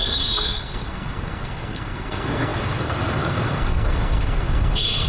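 Battered green chillies (mirchi bajji) deep-frying in a kadai of hot oil, with a steady sizzle. A low rumble grows louder about four seconds in, and a brief high-pitched whine sounds at the start and again about a second before the end.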